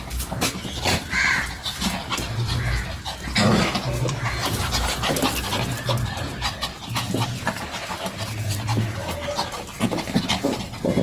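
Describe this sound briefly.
Lhasa Apso puppies play-fighting: scuffling and scattered small clicks.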